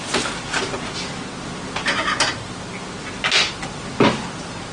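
Handling noises on a workbench: scattered light clicks and taps of small items being picked up and set down, the loudest a sharp click a little past halfway.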